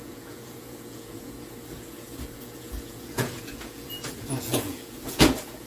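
A few scattered knocks and clacks of kitchen things being handled, the loudest near the end, over a steady low hum.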